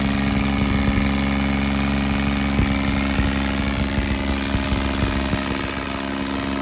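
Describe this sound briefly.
Tractor diesel engine running steadily at idle.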